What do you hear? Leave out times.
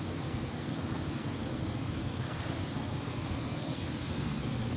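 Gravity-feed spray gun hissing steadily as it sprays a coat onto a car's bodywork, over a steady low drone.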